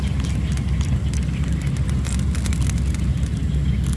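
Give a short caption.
Outdoor ambience in an open field: a steady low rumble on the microphone.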